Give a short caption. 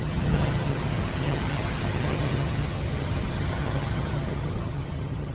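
A large ocean wave crashing against and over a concrete sea wall.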